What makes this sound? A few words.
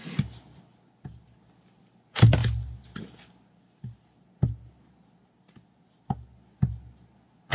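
axe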